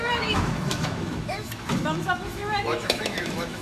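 Several people's voices talking in the background over a steady low rumble, with a few short sharp knocks.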